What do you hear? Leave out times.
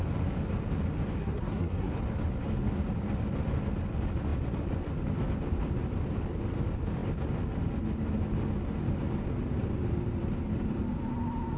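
Audi S4 engine heard from inside the cabin while being driven hard on a race track, over steady wind and tyre noise.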